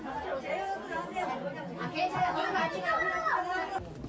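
Overlapping voices of several people talking at once, with no clear single speaker.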